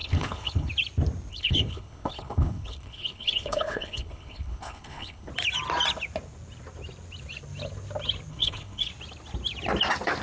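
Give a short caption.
A group of month-old Muscovy ducklings peeping on and off while they feed, with many quick clicks of bills pecking at a feed trough.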